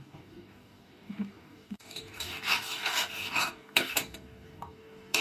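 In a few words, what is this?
spoon stirring pot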